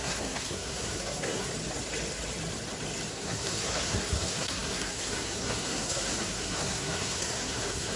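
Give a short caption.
Steady rushing noise of wind and falling snow outside a window.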